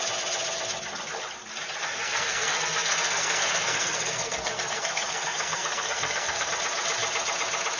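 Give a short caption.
Bowl gouge cutting the inside of a large oak bowl spinning on a Heyligenstaedt VB 36 lathe: a steady, rough hiss of wood being cut.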